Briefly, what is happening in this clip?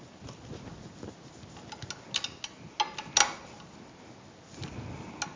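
Hand ratchet and socket tightening the bolts of an outboard lower unit's input shaft seal housing: short runs of quick ratchet clicks, in three bursts.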